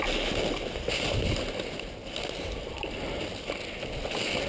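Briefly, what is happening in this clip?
Footsteps and rustling through dry brush and dead stalks, coming in irregular bursts.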